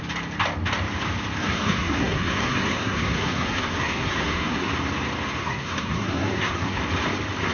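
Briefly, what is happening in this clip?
Vandaele TV22-32 tractor-PTO-driven wood chipper chipping fed-in branches: continuous loud running of the chipper and tractor, with the wood being cut and crushed into chips.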